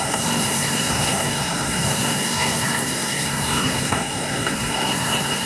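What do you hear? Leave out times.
Homemade churro-dough mixer powered by a car windshield-wiper motor, running and beating stiff dough in an aluminium pot. It gives a steady electric whine whose pitch dips and recovers now and then, with a few faint clicks.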